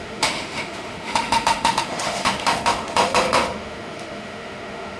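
Steel plate clinking and scraping against the rim of a steel pot as rice-dough kozhukattai pieces are tipped into boiling water: one clink about half a second in, then a quick run of a dozen or so sharp metallic clinks over the next two and a half seconds.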